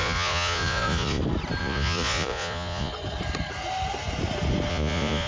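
Radio-controlled dump truck, loaded with soil, driving over muddy ground: a small electric drive motor whines while the wheels make many short crunches and clicks on the dirt.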